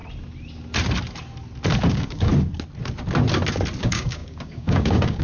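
A bowfin flopping and thrashing on the floor of a small fishing boat: a run of heavy, irregular thumps and rattles starting about half a second in and going on throughout.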